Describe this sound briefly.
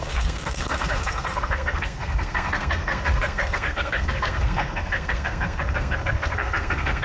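A dog panting in quick, steady breaths.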